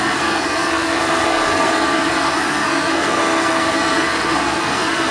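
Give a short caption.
1992 Hoover Elite 2 upright vacuum cleaner running while pushed back and forth over carpet.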